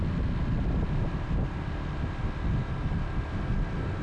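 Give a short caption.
Motorcycle engine pulling away from a stop.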